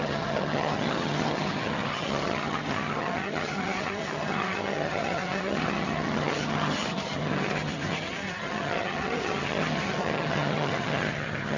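Several motocross bikes' engines revving and shifting as they race around a dirt track. Many engine notes overlap, rising and falling in pitch.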